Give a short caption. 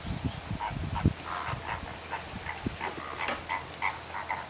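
A flock of greater flamingos calling: many short, goose-like honks overlapping in a busy, continuous chorus.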